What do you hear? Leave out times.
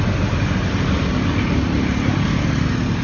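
An engine running steadily with a low hum, slowly getting a little quieter.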